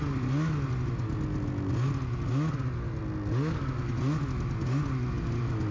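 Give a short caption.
Snowmobile engine running under the rider's throttle on a snowy trail, its pitch wavering up and down as speed changes.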